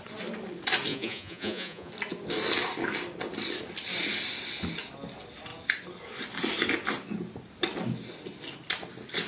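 Close-up wet mouth sounds of eating juicy watermelon: biting, chewing, slurping and lip smacking in an irregular run of clicks and moist spurts, loudest at the very start.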